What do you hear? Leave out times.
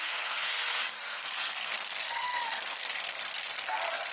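Multi-engine modified pulling tractors running flat out under load, a loud, dense engine roar whose low pitch wavers as the engines labour.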